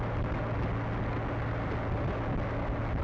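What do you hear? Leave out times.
Motorcycle engine running steadily at cruising speed, heavily mixed with wind rushing over the onboard camera's microphone.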